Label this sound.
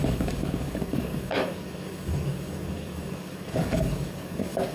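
sugar pouring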